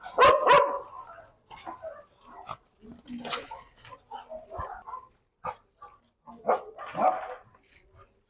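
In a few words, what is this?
dog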